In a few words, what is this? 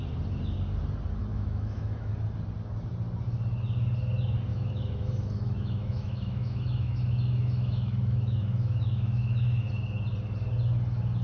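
engine, bird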